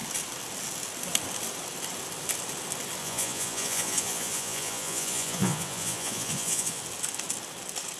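Mititei sizzling on a charcoal grill: a steady hiss with scattered sharp crackles and pops. A single low thump comes a little past halfway, and the sound fades away near the end.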